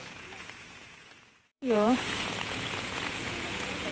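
Rain falling, a steady hiss that comes in abruptly about two seconds in after a brief gap of silence. A person calls out a short 'yo' as it starts.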